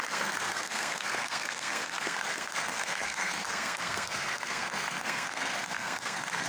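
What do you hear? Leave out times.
Audience applause: dense, steady clapping.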